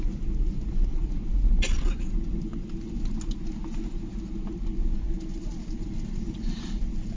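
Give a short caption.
Airliner cabin noise as the jet rolls on the ground after landing.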